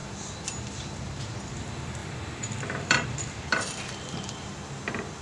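Steel spatula clinking and scraping faintly against an iron tawa as it presses a toasting sandwich: a few soft clicks, the loudest about two and a half seconds in, over a low steady hum.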